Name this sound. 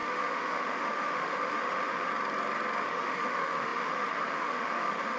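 boat engine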